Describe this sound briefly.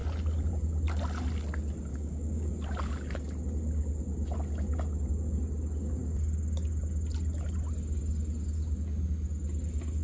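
A steady high-pitched insect drone over a low, steady rumble.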